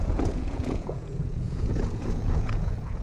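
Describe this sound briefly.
Mountain bike riding down a rough trail, heard from a chest-mounted camera: steady wind buffeting on the microphone, with tyres on dirt and stones and the bike rattling and knocking over the bumps.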